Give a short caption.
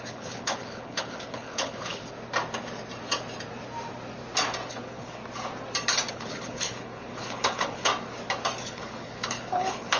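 Metal spatula scraping and clicking against stainless-steel frying pans as it works under slices of French toast that are sticking to the pan, over a faint sizzle of butter.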